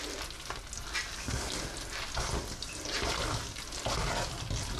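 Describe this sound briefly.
Wire hand whisk stirring thick red velvet cake batter in a stainless steel mixing bowl, as liquid is worked into the flour: irregular wet scraping strokes, with a few sharper ticks.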